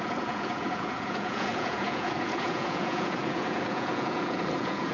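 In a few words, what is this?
outboard motor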